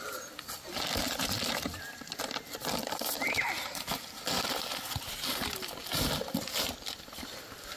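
Hands scraping, patting and crumbling dry soil and clods over a stone-ringed earth mound. The sound comes in uneven bursts of gritty scraping, with a few sharp knocks.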